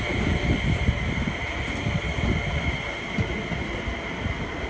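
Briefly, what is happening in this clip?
Electric commuter train running slowly past on a tight curve: a steady low rumble of wheels on rail.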